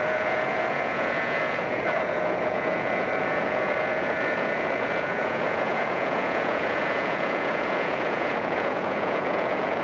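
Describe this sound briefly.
Onboard sound of a Toyota Corolla Levin race car at racing speed: its engine running over a heavy haze of wind and road noise.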